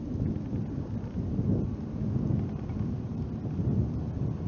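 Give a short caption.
Wind buffeting the microphone outdoors: an irregular low rumble that swells and fades.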